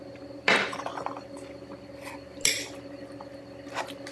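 Tableware clinking on a table: two sharp knocks of glass and cutlery against dishes, about two seconds apart, with a few softer clatters between. A faint steady hum runs underneath.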